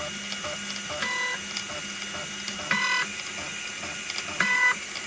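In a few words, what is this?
3D printer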